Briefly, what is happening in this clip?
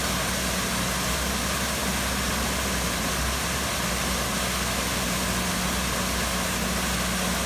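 Steady rushing of a small waterfall and the stream below it, an even continuous wash of water noise, with a low steady hum underneath.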